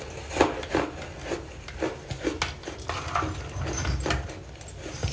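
Close-up crunching of hardened baking soda chunks being bitten and chewed, a series of short, sharp crunches a few a second at an uneven pace.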